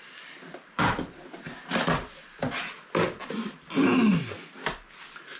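Cardboard product box being opened by hand: a string of sharp knocks and rustles as the lid and flaps are pulled open and folded back, with a longer scraping rustle of cardboard about four seconds in.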